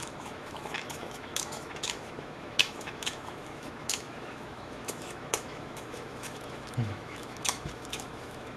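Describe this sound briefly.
Close-miked chewing of fried chicken and french fries.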